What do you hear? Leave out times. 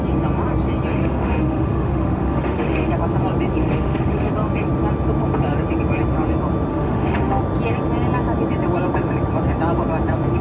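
Cabin noise of a Boeing 737 MAX 8 in flight: the steady drone of its CFM LEAP-1B turbofan, with a steady hum and a higher held whine, heard from a seat beside the engine. Voices come and go over it.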